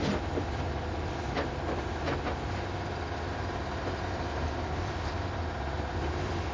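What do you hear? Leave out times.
Tractor front loader's engine running steadily at close range while its forks handle a birch log at the sawmill.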